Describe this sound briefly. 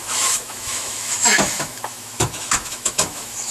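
Scattered wooden knocks and rustling as a person climbs a wooden loft-bed ladder and clambers onto the top bunk among clothes and bedding.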